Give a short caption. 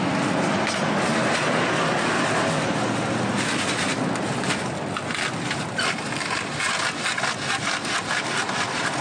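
Stainless-steel cups and spoons clinking, and ice cubes cracking and shifting in a plastic bag as iced coffee is poured and the bag handled.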